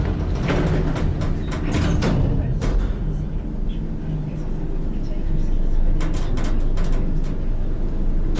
sortie parking opéra, Lyon, France - On va où là
Lyon sortie du parking de l'Opéra par l'ascenseur direction place Pradel. Je viens de récupérer mon DAT qui était en réparation, 2 micros shure BG 4.0 dans un bloc de mousse avec poignée spéciale enregistrement de la marche, enregistreur DAP1 Tascam. Extrait d'un CDR gravé en 2003.
30 September, ~12:00